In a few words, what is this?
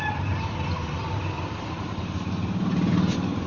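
rooster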